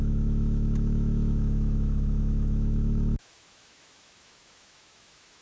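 Car engine idling steadily at about 1,000 rpm. A little over halfway through it cuts off abruptly, replaced by a steady, even hiss.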